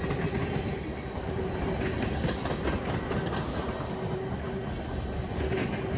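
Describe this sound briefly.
Empty freight tank cars rolling past close by, their wheels clicking over rail joints in an ongoing rumble. A steady ringing tone runs through it, and the noise swells a few times as cars go by.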